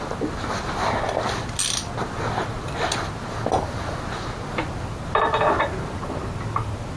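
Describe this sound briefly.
Scattered metal clinks, taps and clicks of a bolt and hand tools being worked at a mobility scooter's front bumper mounting, as the bumper, front panel and frame are lined up for the bolt.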